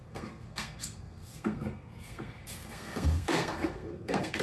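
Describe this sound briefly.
Knocks and clacks of a Vacmaster 2.5-gallon shop vacuum's plastic hose and nozzle attachments being handled and pushed together, with the vacuum switched off.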